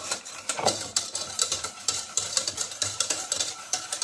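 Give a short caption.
Wire balloon whisk beating an egg and sugar mixture in a stainless steel saucepan.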